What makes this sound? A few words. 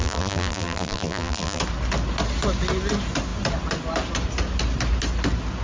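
car window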